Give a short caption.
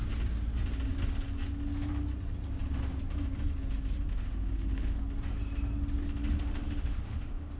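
Inside a moving London double-decker bus: the drivetrain's deep rumble with a steady hum over it, and frequent rattles and knocks from the bus body.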